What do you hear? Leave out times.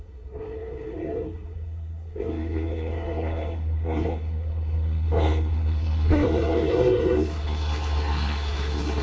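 Long Island Rail Road diesel locomotive sounding its horn for a grade crossing.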